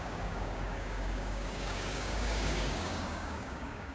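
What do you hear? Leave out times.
Road traffic: a car passes close by.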